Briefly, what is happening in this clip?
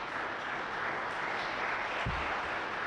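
Audience applauding after a trumpet piece.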